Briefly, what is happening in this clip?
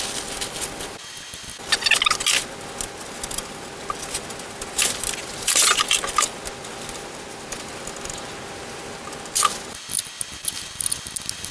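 Plastic bag being handled.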